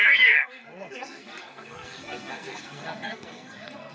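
Crowd of spectators chattering, with one loud high-pitched voice in the first half second before the babble settles lower.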